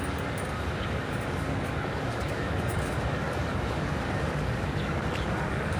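Steady outdoor background noise: a low, even rushing with faint high ticks scattered through it.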